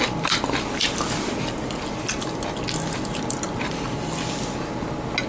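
A person chewing food close to the microphone, with a handful of sharp clicks scattered through, a quick cluster of them near the end.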